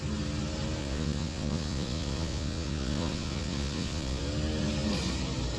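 A motor running steadily in the background, its pitch wavering up and down about once a second.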